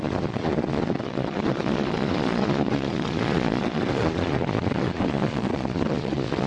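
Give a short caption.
Steady rushing wind buffeting the microphone held out the open window of a moving pickup truck, with road and traffic noise beneath.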